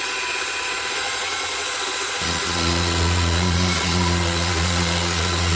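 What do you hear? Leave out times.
Dremel rotary tool running with a steady whir, grinding away a moulded-on detail from a plastic scale-model gun part.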